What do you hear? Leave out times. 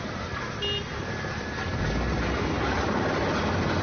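MACREAT LDBX218 drum wood chipper running as branches are fed in, together with the Komatsu excavator's engine and the hydraulics working its grapple.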